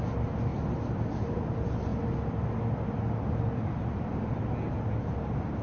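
Steady, low outdoor background noise with no distinct event; a faint steady hum comes in about a second in.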